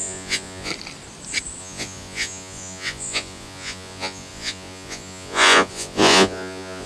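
Pocket knife slicing through a bolete's stem in a run of small, crisp clicks, followed near the end by three short, loud breaths close to the microphone.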